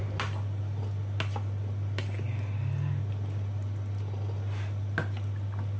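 Metal spoon stirring chicken wings in a wet marinade in a plastic bowl: soft squelching, with a handful of sharp clicks of the spoon against the bowl, the loudest about five seconds in. A steady low hum underneath.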